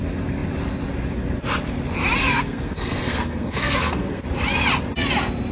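Cordless drill driving screws into a wooden door frame in about six short trigger pulls, starting about a second in. Each motor whine rises and falls in pitch.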